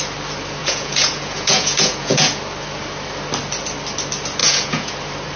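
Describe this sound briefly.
A crow's beak and claws tapping on a sheet-metal tabletop as it pecks around a tipped-over paper crisp can.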